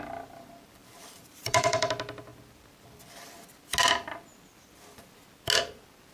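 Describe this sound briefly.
A thin wooden stick held flat on a wooden plank.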